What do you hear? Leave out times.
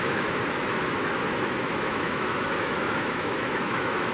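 Steady, continuous roar of Pacific Ocean surf breaking and washing up the beach.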